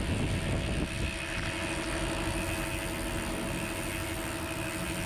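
A small motor or engine running steadily, with a constant hum and a fast pulsing throb.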